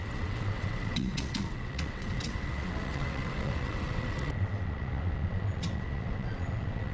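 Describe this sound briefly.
Busy street-market ambience: a steady low rumble of passing traffic, with scattered sharp knocks and clicks at irregular intervals.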